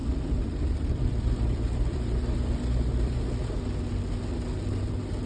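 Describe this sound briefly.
Inside a car's cabin while driving in the rain: a steady low rumble of engine and road noise, with a light hiss of rain on the car. The engine hum swells and eases a few times.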